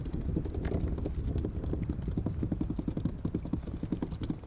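Freshly caught mackerel flapping and thrashing against the plastic deck of a sit-on-top kayak, a rapid, irregular run of knocks and taps, several a second.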